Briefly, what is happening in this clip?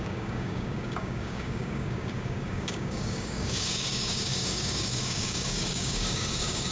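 Raw food being laid on a hot tabletop grill.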